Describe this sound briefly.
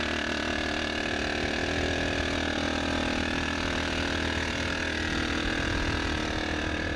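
Helicopter cabin noise from the open gunner's door: turbine engine and rotor running steadily.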